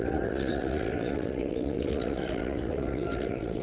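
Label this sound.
rooster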